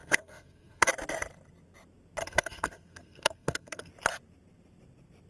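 German Shepherd dog biting and licking at an ice block frozen around a toy ball in plastic: irregular sharp crunches and clicks of teeth on ice and plastic, with a longer scraping rustle about a second in.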